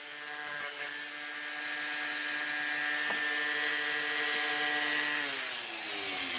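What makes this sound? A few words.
angle grinder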